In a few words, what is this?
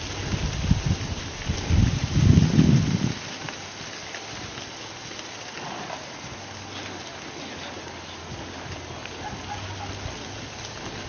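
horse hooves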